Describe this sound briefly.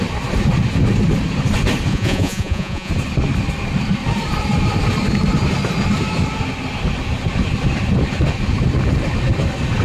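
Passenger train coach running at speed: wheels clattering over the rail joints over a steady rumble.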